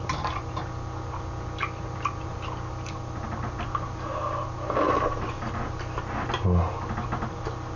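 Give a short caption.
Eating: chewing and mouth sounds with scattered light clicks of metal chopsticks and spoon against a metal bowl and pot, over a steady low hum.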